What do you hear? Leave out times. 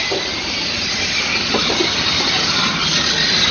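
Radio-controlled model race trucks running on an asphalt track.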